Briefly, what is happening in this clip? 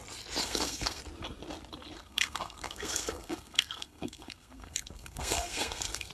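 A person biting and chewing fried chicken and raw lettuce.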